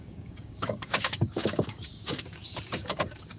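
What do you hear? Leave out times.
Irregular small clicks and knocks of a handline and gear being handled in a small wooden boat, some in quick clusters, over a steady low rumble.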